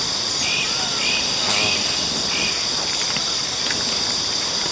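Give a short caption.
Steady, continuous high-pitched drone of an insect chorus in a wetland.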